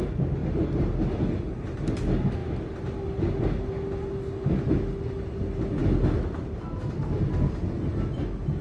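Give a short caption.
Interior running noise of a Taiwan Railway EMU700-series electric multiple unit (EMU714+EMU713) under way: a steady low rumble from the car on the track, with a hum that fades out and comes back a few times.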